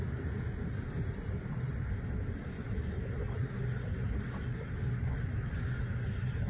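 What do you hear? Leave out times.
A steady low rumble of wind buffeting the microphone, with the faint whine of a radio-controlled F-15 model jet's engines as it taxis across grass.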